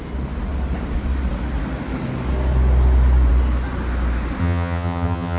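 Low rumble of a passing vehicle, building to its loudest about two and a half seconds in and then fading.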